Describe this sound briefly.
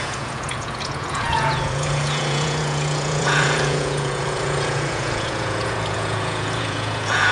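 Petrol being poured from a plastic jug into a brush cutter's plastic fuel tank, a trickling pour with a few louder splashes. A steady low hum runs underneath.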